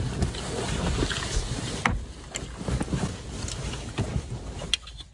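Fabric rustling as a white lab coat is pulled on over clothing, with handling knocks and a few sharp clicks; it dies down near the end.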